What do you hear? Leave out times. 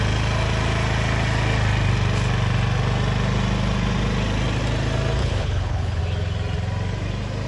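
Honda Vision motor scooter's small single-cylinder four-stroke engine running, with its pitch rising and falling a few times as it is throttled.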